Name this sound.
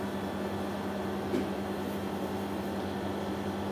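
room hum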